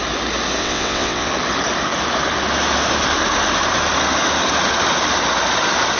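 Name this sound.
river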